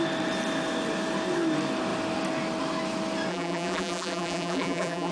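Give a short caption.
Cabin of a Bogdan trolleybus slowing in traffic.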